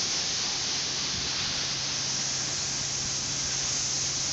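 Steady loud machinery noise from the steamboat Natchez's engine room, an even rushing noise with a low steady hum that comes in about a second in.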